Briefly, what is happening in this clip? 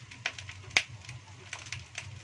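Eggplant slices frying in a hot non-stick wok.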